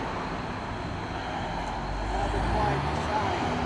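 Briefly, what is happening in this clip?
Road traffic passing.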